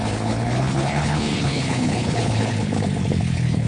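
Romet Ogar 202 moped's 50 cc four-stroke single running through an Akrapovic slip-on silencer, blipped up once and settling back to a pulsing idle.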